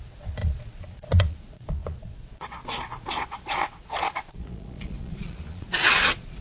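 A silicone spatula scraping and pressing batter through a stainless fine-mesh sieve: a few soft knocks at first, then a run of quick scrapes, and a longer, louder rasp of the sieve near the end.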